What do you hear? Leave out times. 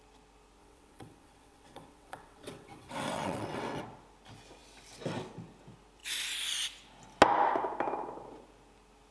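Oak blocks scraped and pressed against oak boards several times.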